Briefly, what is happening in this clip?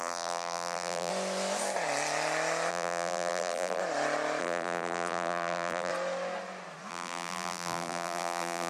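Small rally hatchbacks' engines driven flat out uphill, one car after another. The revs climb in each gear and fall sharply at each upshift or lift, about a dozen times.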